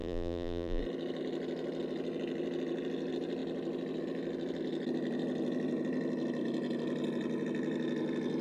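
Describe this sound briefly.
Simulated V8 engine sound from an ESS-One sound module in an RC crawler, played through its small onboard speaker.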